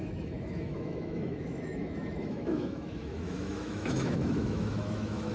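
Power-operated bi-parting vertical hoistway doors of a freight elevator opening, with a steady mechanical rumble. There is a knock nearly three seconds in and a loud clunk about four seconds in.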